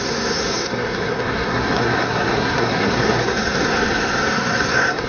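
Harbor Freight 1x30 belt sander running with a Surgi-Sharp leather strop belt, its motor humming steadily. A knife edge is stropped on the moving belt twice, adding a hissing rub: once for about a second and a half, then again from about three seconds in until about six, with a faint whistle in the second pass.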